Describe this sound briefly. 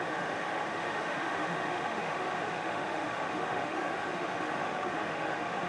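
MAP gas torch flame running steadily as it heats a copper sweat joint on a brass shower valve for soldering.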